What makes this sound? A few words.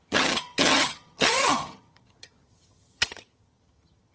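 air tool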